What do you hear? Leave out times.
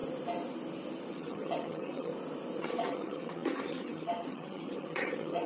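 Crickets trilling steadily: a continuous high-pitched trill.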